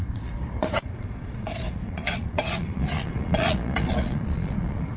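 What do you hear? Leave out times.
Broad-bladed knife chopping tomatoes on a plastic cutting board.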